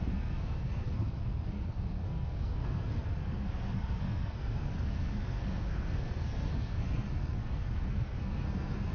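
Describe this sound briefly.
Wind buffeting a camera mounted on the outside of a moving car: a steady low rumble over car and tyre noise on a wet road.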